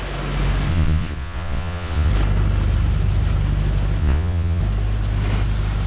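Small fishing boat's engine running steadily, a low rumble that grows louder about two seconds in and then holds even.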